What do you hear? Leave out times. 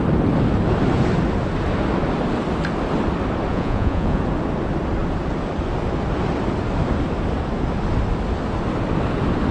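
Sea surf washing and breaking steadily against an exposed Atlantic shore, with some wind on the microphone.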